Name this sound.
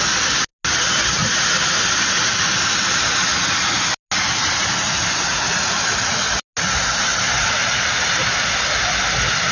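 ambience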